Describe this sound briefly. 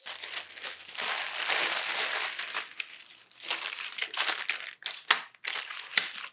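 A cardboard shipping box is opened with tearing and crackling.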